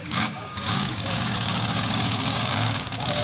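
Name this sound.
monster truck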